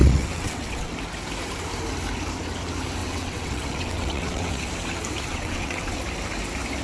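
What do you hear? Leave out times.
Small garden pond waterfall trickling and splashing steadily, with a low rumble underneath.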